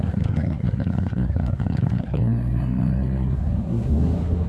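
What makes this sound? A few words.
car engine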